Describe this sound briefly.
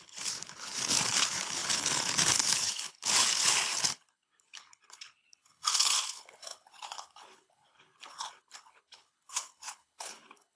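Close-miked chewing and crunching of food in the mouth, coming in short scattered bursts.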